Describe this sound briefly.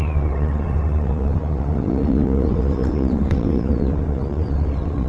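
Birds calling, with runs of short, high, arched chirps and a few falling whistles, over a steady low rumble.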